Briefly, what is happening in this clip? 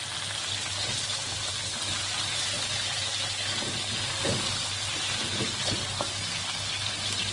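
Raw chicken pieces sizzling in hot oil on fried onions in a metal pan.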